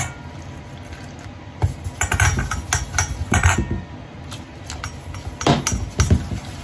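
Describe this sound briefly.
Food-prep handling sounds: a long run of light clicks, taps and knocks of utensils and hands against a stainless steel bowl and colander.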